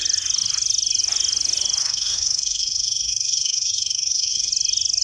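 Night chorus of crickets: a steady high trill with a fast, even pulse, and a lower call underneath pulsing a few times a second.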